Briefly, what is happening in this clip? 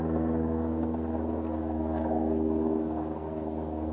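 A steady engine drone made of several held tones that slowly shift in pitch over the whole stretch.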